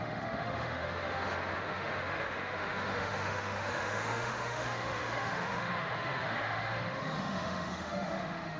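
Farm tractor's diesel engine running steadily under load while pulling a loaded trolley through a wet, muddy field. Its pitch shifts a little about halfway through.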